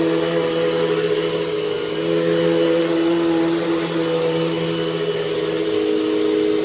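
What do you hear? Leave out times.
Hoover Elite Rewind upright vacuum cleaner running steadily as it is pushed over a rug, a steady motor hum with rushing air whose pitch wavers slightly with the strokes.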